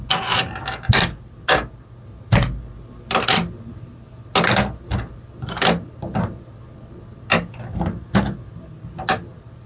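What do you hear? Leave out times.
Small plastic toy food pieces and dishes being picked up and set down on a plastic playset: a run of light, irregular clicks and taps.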